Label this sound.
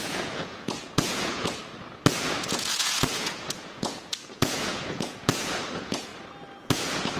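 fireworks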